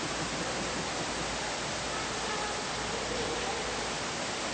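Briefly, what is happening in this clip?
Steady rushing of running water, an even noise that does not change, with faint voices at a few moments.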